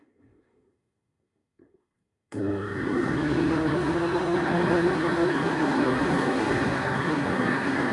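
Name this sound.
vacuum cleaner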